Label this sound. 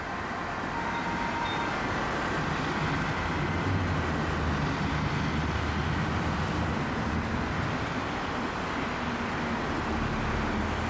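siren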